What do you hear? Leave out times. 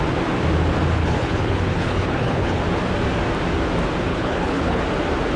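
Steady background hiss with a low hum underneath: the recording's noise floor, with no other distinct sound.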